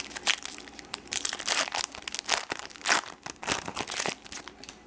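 Foil wrapper of a Bowman baseball card pack being torn open and crinkled in the hands: a dense run of sharp crackles that thins out near the end.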